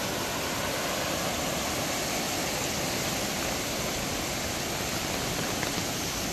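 Floodwater rushing down a creek in flood, a steady, unbroken rush of noise.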